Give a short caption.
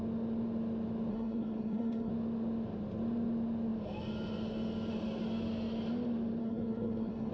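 Diesel engine of a Tigercat knuckleboom log loader running steadily at high revs as the boom works.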